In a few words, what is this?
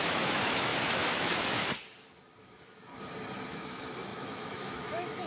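steam locomotive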